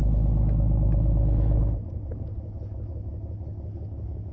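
A boat engine running with a steady low drone; about two seconds in its level drops suddenly, and it runs on steadily but quieter.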